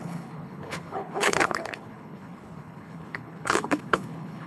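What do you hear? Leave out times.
Dogs barking and yipping at each other while play-fighting, in bursts of several quick notes, with a couple of louder, sharper barks.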